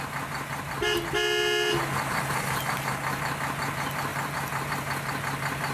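Battery-powered toy backhoe loader whirring steadily. About a second in, a horn toots twice: a short toot, then a longer, louder one.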